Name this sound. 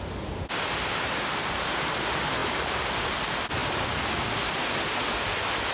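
surf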